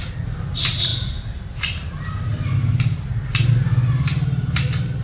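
Garden shears snipping bamboo stems: a crisp snip of the blades about once a second, over a steady low hum.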